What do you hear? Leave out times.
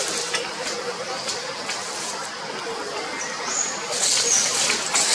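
Short, high-pitched animal chirps and squeaks over a steady outdoor hiss, with scattered soft clicks.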